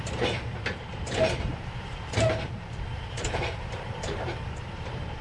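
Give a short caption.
Heavy tow trucks' diesel engines running steadily while they pull a loaded grain trailer upright, with a string of irregular metal clanks from the rigging and trailer.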